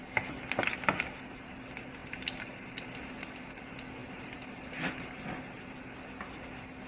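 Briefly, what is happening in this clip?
Wooden spoon stirring and scraping sliced vegetables in hot oil in a nonstick pot, with light sizzling.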